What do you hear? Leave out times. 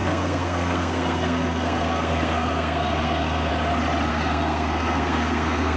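Borewell drilling rig's engine running steadily, a constant low drone with no breaks.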